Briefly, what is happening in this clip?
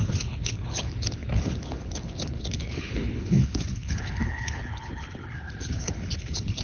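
Striped skunk chewing a piece of red bell pepper: faint, irregular crunching and smacking clicks.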